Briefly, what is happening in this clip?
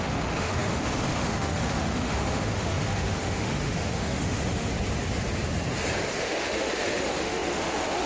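Ocean surf.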